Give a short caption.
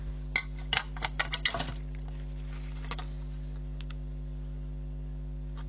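Steady low hum under small handling sounds: scattered light clicks and clinks of scissors and fabric being handled on a cutting mat.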